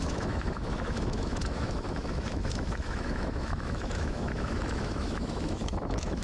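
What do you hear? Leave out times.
Wind buffeting the action-camera microphone over the rumble of a Scott Ransom 910 mountain bike's tyres on a dirt trail descent. Scattered clicks and rattles come from the bike over bumps.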